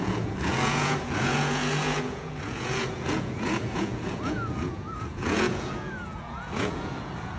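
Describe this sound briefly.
Grave Digger monster truck's supercharged V8 revving hard. The engine note rises and falls with each pull on the throttle, and several sharp cracks come in between.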